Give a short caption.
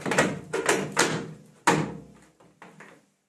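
Plastic control panel of a Vestel washing machine being pushed and knocked into place on the cabinet.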